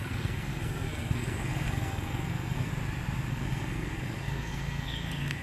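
A low, steady engine hum, like a motor vehicle running.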